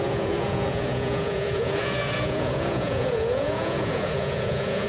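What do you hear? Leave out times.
Formula One car engines running at a fast, steady idle, several at once, with short throttle blips.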